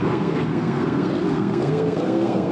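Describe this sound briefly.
A field of winged dirt-track sprint cars racing, their V8 engines running hard, the pitch rising and falling as cars pass and go round the track.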